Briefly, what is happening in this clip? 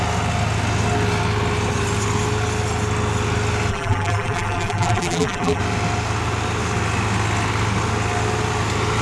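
Massey Ferguson 260 tractor's diesel engine running steadily under heavy load as it pulls a trolley piled with sugarcane, with a steady whine in its note.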